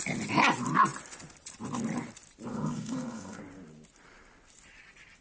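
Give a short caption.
Kangal puppies growling in rough play, in uneven bursts.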